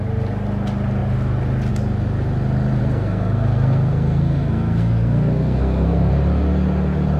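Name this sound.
vehicle engine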